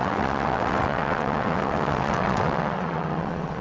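Motorway traffic noise, a steady rush of tyres and engines that swells as vehicles pass about a second in and then slowly fades.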